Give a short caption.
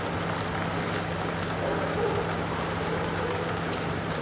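Steady rain falling, with many small drop ticks on surfaces and a faint steady low hum underneath.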